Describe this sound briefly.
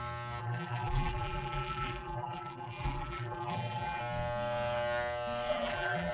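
Corded electric dog clippers buzzing steadily as they are run over a miniature schnauzer's coat.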